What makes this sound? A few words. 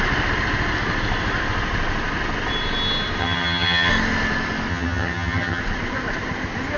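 motorcycle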